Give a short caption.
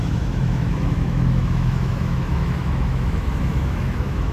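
Street traffic.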